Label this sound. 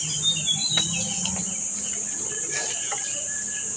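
insects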